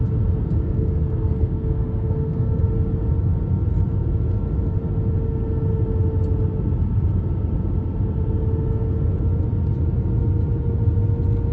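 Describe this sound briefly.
Cabin noise of an Airbus A321-232 with IAE V2500 engines on final approach with flaps extended: a steady low rumble of engines and airflow, with a steady hum whose pitch dips slightly a couple of times.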